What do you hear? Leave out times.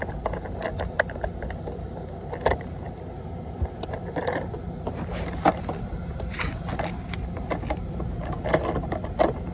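Plastic toy garbage truck and small plastic toy garbage cans being handled: irregular clicks, taps and light clatters of plastic parts knocking together, over a steady low hum.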